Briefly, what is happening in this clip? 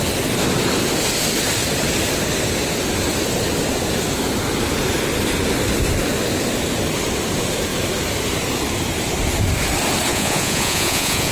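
Sea surf breaking on and washing over a rocky shore: a steady rush of foaming water with four louder surges as waves crash against the rocks.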